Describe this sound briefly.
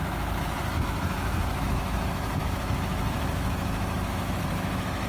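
Diesel engines of a tractor and a backhoe loader running at idle, a steady low rumble.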